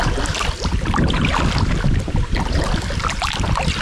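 Double-bladed kayak paddle strokes: the blades dipping and splashing in the water and dripping, in a quick irregular run of small splashes over a low rumble.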